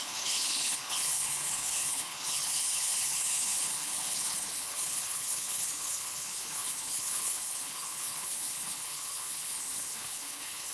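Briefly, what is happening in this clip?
Wood lathe running with a steady faint motor hum while something scrapes against the spinning wood, making a continuous hissing rub. The rub is broken now and then by brief sharp knocks and short pauses.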